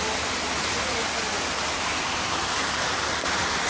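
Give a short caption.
Steady rush of water from a small waterfall spilling down a rocky forest stream.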